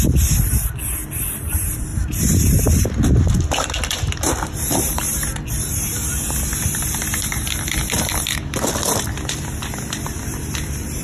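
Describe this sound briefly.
Aerosol spray paint can hissing in long sprays broken by short pauses, with a few low bumps underneath.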